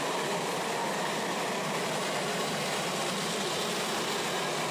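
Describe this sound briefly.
Freight train of empty stake flat wagons passing, a steady rumble of wagon wheels on the rails.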